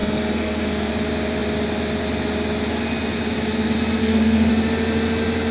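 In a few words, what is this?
crane truck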